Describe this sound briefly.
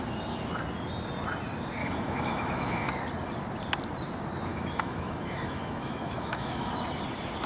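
Many short, high bird chirps and peeps over a steady low background noise.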